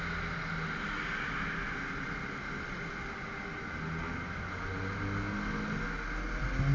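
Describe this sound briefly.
Go-kart motor heard from on board, running through turns with its pitch shifting, easing off briefly.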